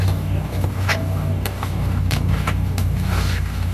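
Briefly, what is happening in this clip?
A steady low machine hum, with scattered faint clicks and scrapes as the brass fitting of a compression tester's hose is screwed by hand into a mower engine's spark-plug hole.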